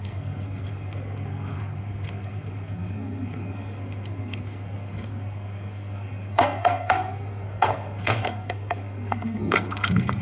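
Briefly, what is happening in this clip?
Soft modelling clay squeezed and kneaded by hand, giving clusters of sharp clicks and crackles.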